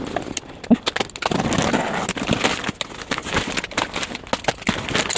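Clear plastic wrapping crinkling and crackling as it is pulled off a cardboard shipping box, a dense run of irregular crackles and small clicks.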